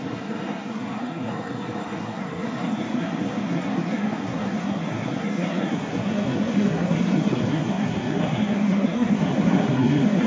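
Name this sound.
bus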